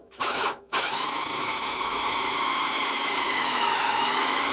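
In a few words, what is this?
router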